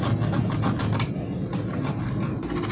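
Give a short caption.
A pointed steel pick scratching crusted rust off the iron handle of an antique hand pruner held in a vise, a fast run of short, dry scrapes.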